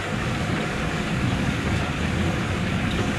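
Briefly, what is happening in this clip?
Steady rain falling, an even, unbroken hiss with a deep rumble underneath.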